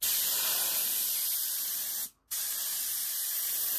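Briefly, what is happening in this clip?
Gravity-feed air spray gun hissing steadily as it sprays paint.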